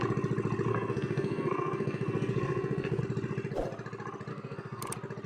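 Small gasoline engine of a bangka fishing boat running steadily with a fast, even beat. A thump comes about two-thirds of the way through, after which it runs quieter.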